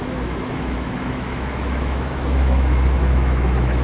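City traffic rumbling, a steady low hum that swells as a vehicle goes by about two and a half seconds in.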